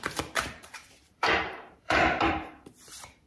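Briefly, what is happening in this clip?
A deck of tarot cards being shuffled by hand with quick light clicks.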